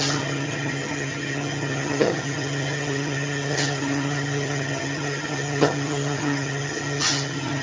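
Homemade foundry sand muller running with a steady hum while a steel shovel scrapes into a pile of green sand about every three and a half seconds, three times, with a sharp knock between scrapes as each shovelful is dumped.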